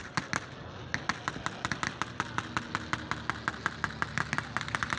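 Vintage piston-engined aircraft passing low, its engine drone under a rapid, even clatter of about seven sharp pops a second.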